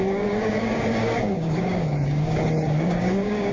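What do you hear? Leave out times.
Peugeot 208 T16 R5 rally car's 1.6-litre turbocharged four-cylinder engine at full racing speed, heard from inside the cockpit.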